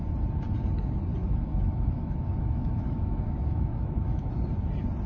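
A hoe blade scraping and pulling soil, heard as a few faint light scrapes, under a steady low rumble and a thin steady whine.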